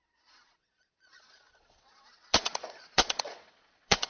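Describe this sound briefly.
A flock of geese honking overhead.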